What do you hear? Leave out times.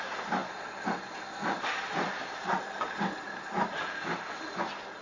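Steam-hauled train running, heard from a carriage window.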